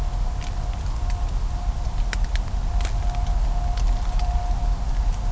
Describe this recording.
Part 1 of a 12h sonic observation at Königsheideteich, a small pond and sanctuary for amphibia. Recordings made with a remote controlled recording unit. Distant city drone (cars, S-Bahn trains etc.) is present more or less all the time in this inner city Berlin forest. Drops of rain, (IQAudio Zero/Raspberry Pi Zero, Primo EM172)